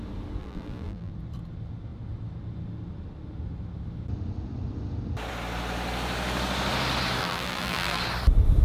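Mercedes-Benz Sprinter van driving. Its engine and road noise drone steadily at first, then road and tyre noise rises as the van approaches. About eight and a half seconds in, a sudden loud, low rumble takes over as it comes close.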